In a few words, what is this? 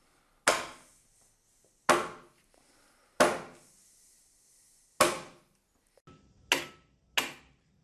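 axe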